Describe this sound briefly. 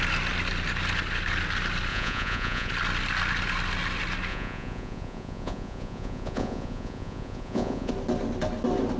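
Zildjian cymbals and gong struck and left to ring in long shimmering washes.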